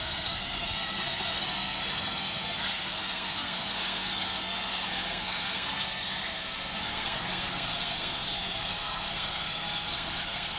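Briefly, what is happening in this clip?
Band sawmill running steadily, its blade sawing lengthwise through a joar wood log, over the machine's even low hum and a steady hiss.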